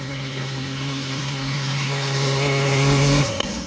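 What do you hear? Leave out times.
Small two-stroke engine of a wheeled crop-topping machine with a reciprocating hedge-trimmer cutter bar, running at speed while topping perilla plants. It grows louder as the machine approaches.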